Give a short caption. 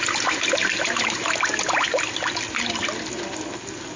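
Milk pouring into a hot pot of sautéed diced onion and red pepper, splashing.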